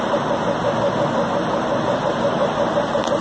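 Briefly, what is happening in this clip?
Old Loren Sid four-blade ceiling fan running at speed.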